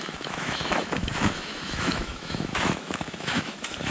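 Footsteps crunching through shallow snow, an uneven series of steps with some louder crunches.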